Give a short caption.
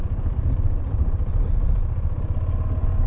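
KTM 390 Adventure's single-cylinder engine running as the motorcycle rolls slowly over gravel, its revs rising and falling a few times.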